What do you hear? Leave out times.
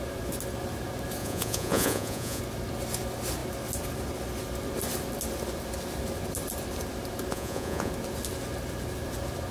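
Scattered faint clicks and ticks of small parts being handled: foam-taped 6mm micro quadcopter motors and their thin wire leads with plastic plugs, pinched and pushed into a small carbon fibre frame. A steady faint hum runs beneath.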